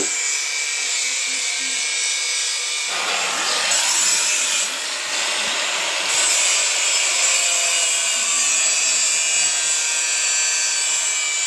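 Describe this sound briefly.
Handheld angle grinder with a cut-off disc cutting through steel slotted angle, a loud continuous high whine and hiss of the disc in the metal.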